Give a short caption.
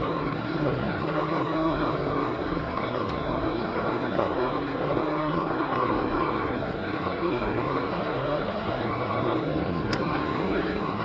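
Off-road vehicle engine running steadily while riding, with small rises and falls as the throttle changes.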